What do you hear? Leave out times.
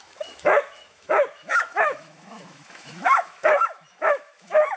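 Shetland sheepdog barking over and over, in quick runs of short barks with brief pauses between the runs.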